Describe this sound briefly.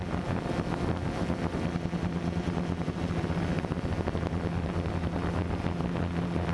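Drone's motors and propellers humming steadily at one pitch.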